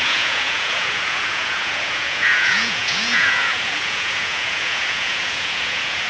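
A crow cawing three times, two calls close together and a third near the end, over a steady background hiss.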